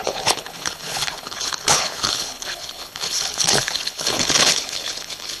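Plastic shrink-wrap around a magazine partwork pack crinkling and crackling as it is handled, in irregular bursts, with a sharp crack about one and a half seconds in.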